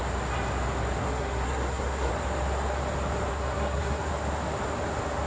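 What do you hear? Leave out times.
Outdoor ambience of insects, such as late-summer crickets, keeping up a constant high-pitched trill over a low steady rumble.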